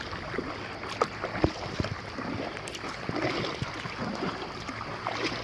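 Sea water lapping and trickling against a stand-up paddleboard as it is paddled across calm water, with a few small splashes and knocks.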